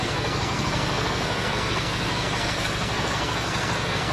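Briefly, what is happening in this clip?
Engine of a trailer-mounted circular sawmill running steadily with the saw blade spinning free between cuts.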